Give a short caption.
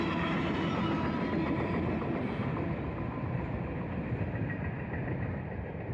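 Freight train's steel wheels rolling over the rails as the last tank cars pass and draw away.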